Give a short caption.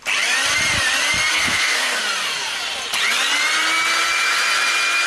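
Vintage corded electric drill converted into a bottle-cap tightener, run by its trigger. After a few light handling clicks.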